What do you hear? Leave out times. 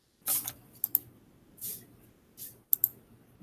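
Computer keyboard and mouse clicks close to the microphone, as slides are advanced in a slideshow: about eight sharp, irregularly spaced clicks and taps, starting after a short hush.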